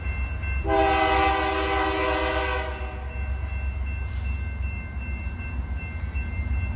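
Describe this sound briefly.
A freight diesel locomotive's air horn blows a chord in three blasts as the train approaches.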